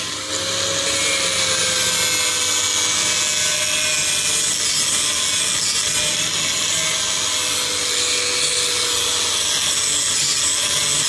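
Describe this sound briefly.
Knife blade ground against an electric grinder's spinning wheel: a steady high grinding hiss of steel on the wheel with the motor's whine underneath.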